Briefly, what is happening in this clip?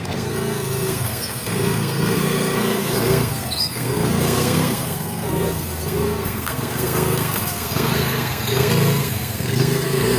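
Small scooter engine running and repeatedly revving up and dropping back as it is ridden back and forth over a layer of dried mustard stalks to thresh out the seed.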